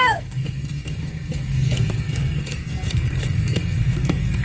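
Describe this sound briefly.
Machete blade scraping and chopping the rind off sugarcane stalks.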